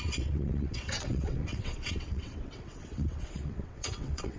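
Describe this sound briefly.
Iron clinking and scraping as a metal ring is lifted on a hooked iron rod and set down over a wood fire.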